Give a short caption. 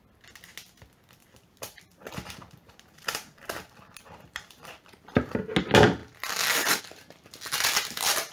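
Packaging being unwrapped by hand.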